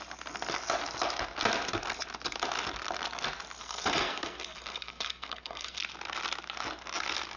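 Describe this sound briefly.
Clear plastic packaging being handled: the thin plastic blister tray and a sealed plastic bag crinkle and crackle in dense, irregular clicks, after a folded paper instruction sheet rustles.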